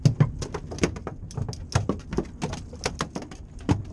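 A freshly landed flounder flopping on a boat's fiberglass deck: an irregular run of slaps and thumps, a few a second.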